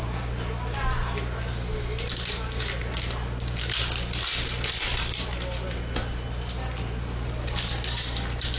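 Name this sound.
card pack wrapper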